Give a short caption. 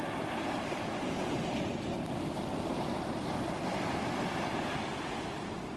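Ocean surf breaking and washing up a sandy beach.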